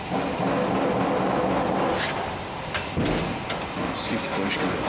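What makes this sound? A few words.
brake caliper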